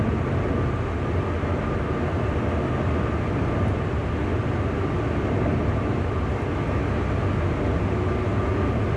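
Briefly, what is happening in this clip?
Road noise of a car driving through a highway tunnel: a steady deep roar of tyres and traffic, with a faint steady whine running through it.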